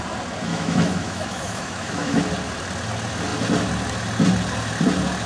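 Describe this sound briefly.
A car engine idling at walking pace as it creeps along a street.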